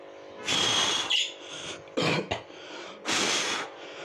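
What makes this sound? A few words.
blowing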